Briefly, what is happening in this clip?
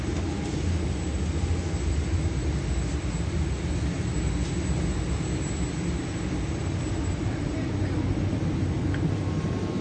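Steady low rumble and hum of a Boeing 787-8 Dreamliner's cabin, heard from inside the cabin.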